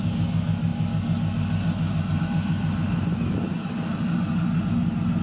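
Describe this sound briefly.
Supercharged square-body Chevrolet C10 short-bed pickup's engine running at low speed as the truck drives slowly past, a deep steady exhaust note with a fast even pulse.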